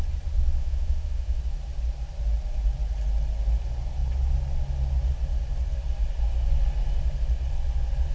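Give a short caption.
Off-road vehicle driving slowly on a dirt trail, heard from inside the cab: a steady low rumble of engine and tyres.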